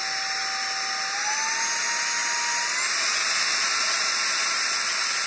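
Teqqo Powerstick Plus cordless stick vacuum running with a steady rush of air and a motor whine. The whine steps up in pitch twice, about a second in and again about two and a half seconds in, growing a little louder each time, as the power mode is raised from the low eco setting.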